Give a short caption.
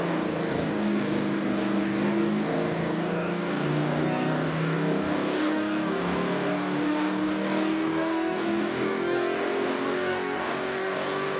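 Ford 7.3L Godzilla V8 crate engine running on an engine dyno.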